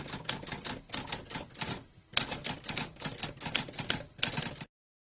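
Typewriter keys striking in a rapid run, with a brief pause about halfway through. The typing stops suddenly about a second before the end.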